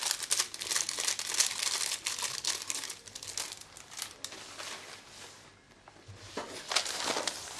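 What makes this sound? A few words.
newspaper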